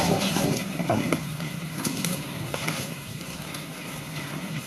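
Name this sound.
ladle stirring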